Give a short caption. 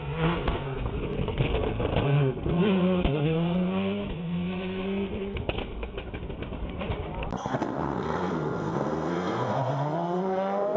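Rally cars racing past at full throttle: engines rev up through the gears, lift off, and rev again in repeated rising and falling sweeps.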